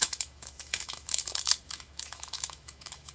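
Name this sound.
foil wrapper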